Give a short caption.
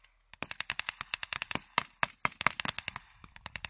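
Small-arms gunfire from several weapons, including machine-gun bursts.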